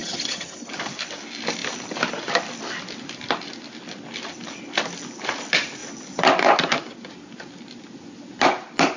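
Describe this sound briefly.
Plastic toys on a baby activity center being handled by a baby: scattered clicks, knocks and clatters.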